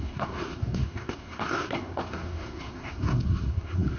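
Ice skate blades scraping and knocking on hard ice in short, uneven strokes: a handful of sharp clicks over a low rumble.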